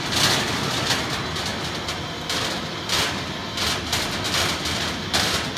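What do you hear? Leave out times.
Heavy-gauge purlin roll forming machine running, its chain drive and forming roller stations giving a dense, irregular metallic clatter.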